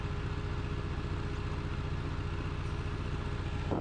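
A ride-on miniature railway locomotive running steadily along the track, its motor giving a low, evenly pulsing drone.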